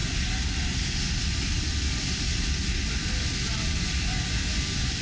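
Liberty ship's triple-expansion steam engine running under way, amid the engine room's machinery: a loud, steady mechanical din with a deep rumble.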